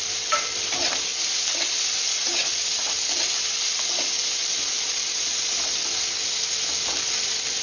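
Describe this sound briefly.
Chopped onions frying in hot oil in a kadhai, a steady sizzle, with a spatula stirring and faintly scraping the pan. The sizzle jumps up a moment in as the onions go into the oil.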